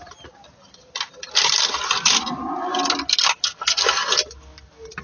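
Plastic packaging crinkling and clicking as a small gadget is unboxed: a clear plastic tray and a plastic bag handled against a cardboard box. The rustling starts about a second in and runs in dense crackles until near the end.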